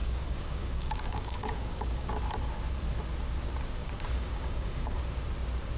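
Paper worksheet being slid and shifted on a desk: a cluster of crinkles and taps between about one and two and a half seconds in, then a few faint ticks, over a steady low hum.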